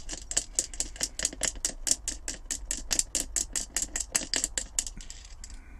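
A diecast metal toy body on a wire being jiggled in a glass jar of caustic soda, clicking and rattling against the glass about six times a second to loosen the paint. The clicking stops near the end.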